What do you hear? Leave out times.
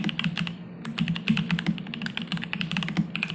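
Fast, continuous typing on an Aquila mechanical keyboard with lubed Sp-Star Polaris Purple switches in a polypropylene plate and ABS Cherry-profile keycaps, with no dampener in the case.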